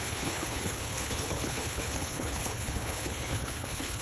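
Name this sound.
rain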